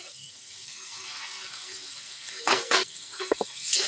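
Onion-tomato masala sizzling in a kadhai as mashed roasted eggplant is added. From a little past halfway, a steel spoon scrapes and clacks against the pan several times as it is stirred in.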